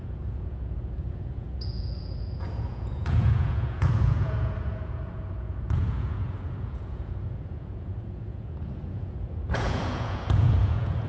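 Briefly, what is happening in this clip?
A basketball bouncing and thudding on a hardwood gym floor at irregular intervals during play, with short high squeaks in between. Each impact echoes around the large hall.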